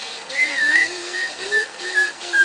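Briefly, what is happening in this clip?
A person whistling a wandering, wavering tune in short phrases, with a lower note sounding under parts of it.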